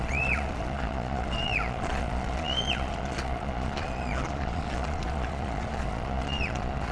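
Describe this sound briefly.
Steady city background rumble.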